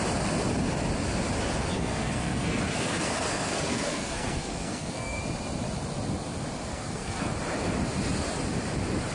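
Surf breaking and foamy waves washing over the shallows in a steady rush, with wind buffeting the microphone.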